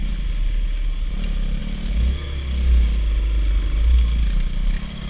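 Dirt bike engine running while riding along a trail, picking up briefly a little over halfway through.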